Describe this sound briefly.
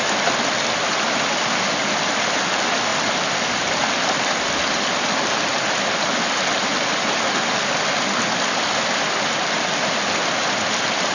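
Shallow mountain creek running over rocks and gravel: a steady rush of flowing water.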